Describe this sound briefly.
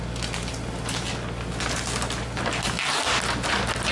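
Thick plastic sheeting crinkling and rustling as it is handled and tape is pressed down along a seam over it, with irregular small crackles and a louder rustle a little before the midpoint.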